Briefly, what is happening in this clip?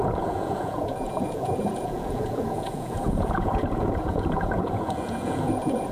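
Underwater rumble and gurgle of scuba exhaust bubbles and water moving against the camera's underwater housing, a dense, churning noise.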